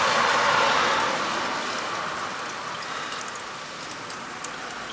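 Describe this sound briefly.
Outdoor background noise.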